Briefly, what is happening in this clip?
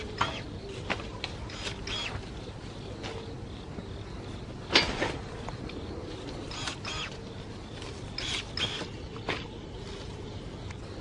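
Battery-powered electric pruning shears snipping through apple shoots and leaves: short, sharp snips in irregular clusters.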